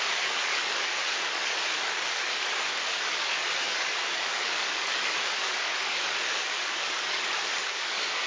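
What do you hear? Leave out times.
Steady rain falling, a loud, dense, even hiss with no let-up.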